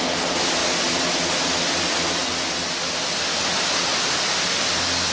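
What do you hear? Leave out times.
High-pressure water spray from a robotic truck-washing system, a steady loud hiss over a low machine hum, likely the pump.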